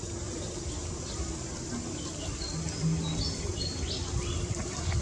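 Outdoor ambience: a few short, high bird chirps in the middle of the stretch, over a steady high insect hiss and a low rumble.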